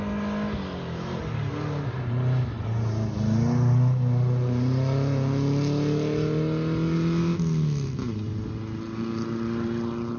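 Classic Saab 96 rally car's engine at full throttle. The revs climb steadily through a gear, then fall sharply as the driver lifts off, and the engine runs on at steady revs.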